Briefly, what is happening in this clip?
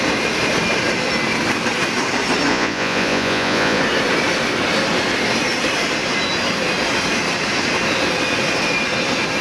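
Intermodal freight train's container and trailer cars rolling steadily past at speed: a continuous noise of steel wheels running on the rails.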